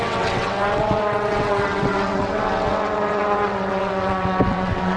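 Model aircraft engine running steadily with a propeller, its pitch sagging slightly about half a second in and then holding.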